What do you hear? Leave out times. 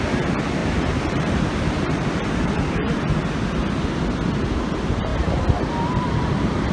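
Ocean surf washing onto a sandy beach in a steady noisy hiss.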